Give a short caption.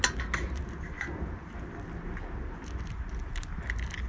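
Roasted chestnut shells cracking and crackling as they are peeled by fingers, in faint irregular clicks, with shell bits ticking onto a metal pan.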